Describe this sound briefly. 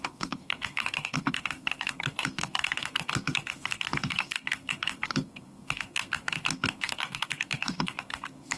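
Typing sound test on a Feker LK75 V3 mechanical keyboard with Akko MDA-profile PBT doubleshot keycaps over lubed and filmed Dareu Skye Blue switches, the board tape-modded with plate and case foam.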